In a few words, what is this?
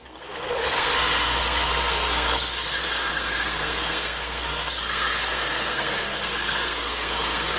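power tool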